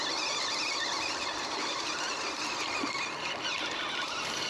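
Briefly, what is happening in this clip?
Spinning reel being cranked steadily as a small fish is reeled in, giving a high, wavering whine.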